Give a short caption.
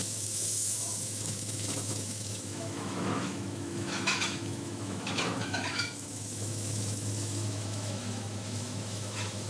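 Metal tongs clicking and scraping against a slate serving board as grilled food is laid out.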